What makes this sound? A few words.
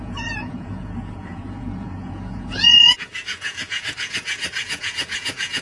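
cat toy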